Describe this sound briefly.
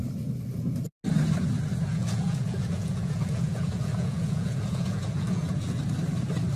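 Severe night hailstorm: a steady roar of wind with falling hail and rain.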